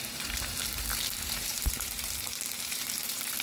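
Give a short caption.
Potstickers frying in oil in a nonstick skillet: a steady sizzle with frequent small pops and crackles, over a faint steady low hum.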